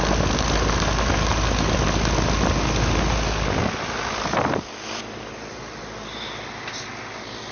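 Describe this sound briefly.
A 1993 Janitrol 3.5-ton heat pump starting up in cool mode.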